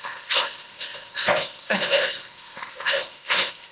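A wooden spatula stirring and scraping pieces of meat frying in a large pan, in short irregular strokes about two a second, with faint sizzling.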